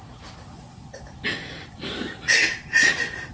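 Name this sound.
laughter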